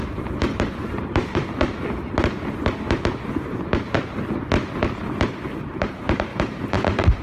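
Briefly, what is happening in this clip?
Aerial fireworks going off in quick, irregular succession.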